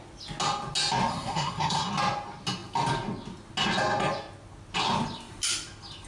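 Clinks, knocks and scrapes of tools and fittings at the base of a ceramic close-coupled toilet as its mounting is tightened, a run of short sharp strokes about once a second, some with a brief ring.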